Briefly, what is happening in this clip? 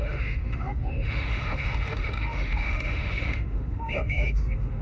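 Low rumble inside a car's cabin, with muffled voices that cannot be made out.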